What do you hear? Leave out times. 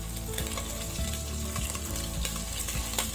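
Beef chunks sizzling as they fry and brown in a little oil in an aluminium pot, a steady hiss with many small crackles from spattering fat.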